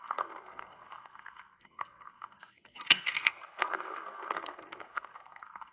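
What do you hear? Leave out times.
Hollow plastic balls of a VTech Marble Rush marble run rolling around plastic funnels with a steady rattling roll, broken by sharp clacks as they drop through the holes onto the tracks below. The rolling stops and starts several times, with short quiet gaps.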